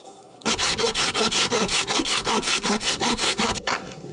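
Hand saw cutting through a log in a quick, even run of back-and-forth strokes, starting under a second in and stopping abruptly near the end.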